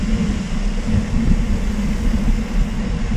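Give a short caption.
Steady low rumble of wind buffeting the microphone while riding a mountain bike, with the tyres rolling underneath; no distinct events.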